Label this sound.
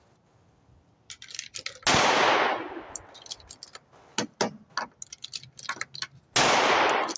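pistol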